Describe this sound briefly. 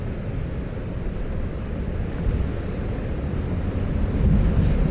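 Steady wash of sea surf against a rocky shore, with wind noise on the microphone.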